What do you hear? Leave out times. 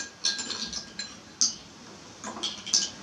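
Metal spoons held in the mouth clinking and scraping against ceramic bowls, with small plastic caps clattering into the bowls: a run of irregular light clicks and taps.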